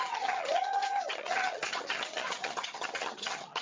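Audience applauding with steady, dense clapping, and whooping cheers rising and falling over the first two and a half seconds.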